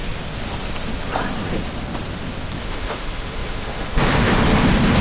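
Crickets chirping in a steady pulsing trill, with a few faint ticks. About four seconds in, a louder low bubbling rumble comes in: the spiced water in a large pot on a wood fire coming to the boil.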